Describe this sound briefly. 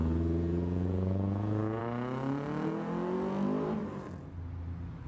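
Classic Datsun coupe's engine accelerating away.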